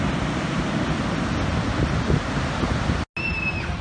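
Wind rushing on the microphone over breaking ocean surf. It cuts out for a split second near the end and comes back a little quieter.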